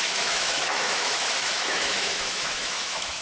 Mériel, France - Water Source of an abandonned underground Quarry
Il y a une source dans les carrières abandonnées d'Hennocque.
Il est même possible de se baigner dedans.
Somes of the tunnel of the abandonned Quarry Hennocque are flooded.
In this room you can even dive into the water.
/zoom h4n intern xy mic
7 January 2015